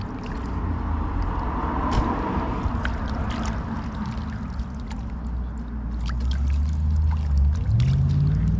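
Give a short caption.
Water sloshing and gurgling as a mud-caked metal box is dipped and rinsed at the edge of a canal, with small knocks of the box against the bank.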